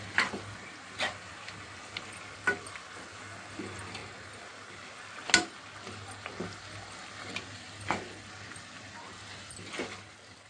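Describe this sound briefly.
A spatula stirring mutton chops in thick curry masala inside an aluminium pressure cooker.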